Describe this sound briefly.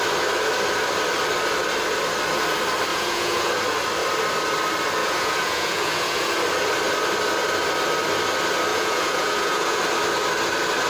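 Handheld hair dryer blowing steadily while drying wet hair: an even rush of air with a faint steady motor whine.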